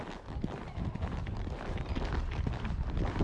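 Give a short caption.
Horse's hoofbeats at a canter on a sand arena surface, heard through heavy wind buffeting on a chest-mounted camera microphone.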